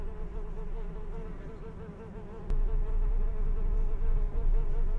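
A fly buzzing: a drone with a wavering pitch that stops near the end. About halfway through, a click is followed by a low rumble.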